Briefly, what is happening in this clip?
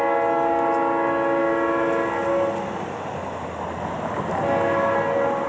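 Diesel freight locomotive's multi-chime air horn blowing the grade-crossing signal.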